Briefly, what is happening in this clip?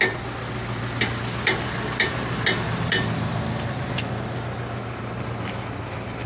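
An engine idling steadily in the background.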